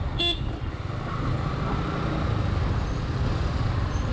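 Yamaha motorcycle engine running steadily at low speed, with road and traffic noise. A brief horn beep sounds about half a second in.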